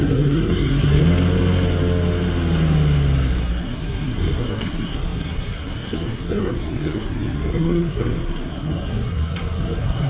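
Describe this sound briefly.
Sport motorcycle engine ridden through traffic, its pitch climbing and falling repeatedly as it revs and shifts through the gears, over steady wind and road noise.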